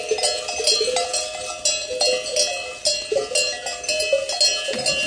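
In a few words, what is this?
sheep bell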